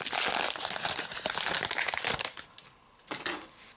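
Baseball card pack wrapper crinkling and tearing as it is ripped open, for about two and a half seconds, followed by a brief rustle as the cards are drawn out.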